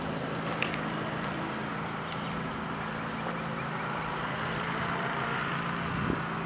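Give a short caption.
Steady outdoor background hum: a constant low drone under an even hiss, with a few faint clicks.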